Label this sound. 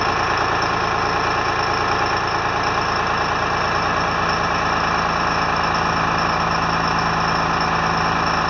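diesel engine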